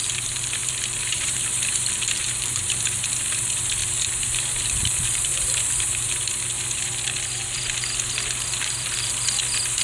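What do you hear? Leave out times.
Night ambience of crickets.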